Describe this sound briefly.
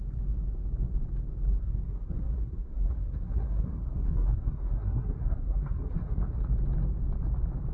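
Inside a car's cabin driving slowly over a rough, potholed dirt and gravel lane: a steady low rumble of engine and tyres, with a thin whine that comes and goes above it.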